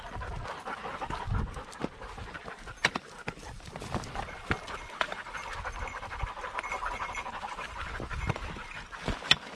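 Heavy panting close to the microphone, with footsteps crunching over stones and dry brush snapping in frequent sharp clicks.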